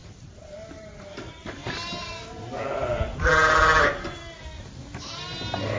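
Lambs bleating: several separate wavering bleats one after another, the loudest about three and a half seconds in.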